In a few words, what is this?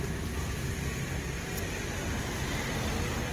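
vehicle engine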